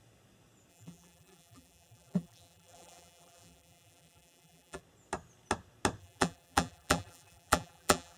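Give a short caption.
Hammer blows on a wooden board, nailing planking onto a shed wall. A few scattered knocks come first.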